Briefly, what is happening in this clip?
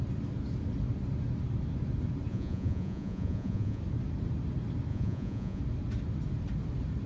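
Steady low rumble of an Airbus airliner's engines and airflow heard inside the passenger cabin in flight, with a few faint clicks.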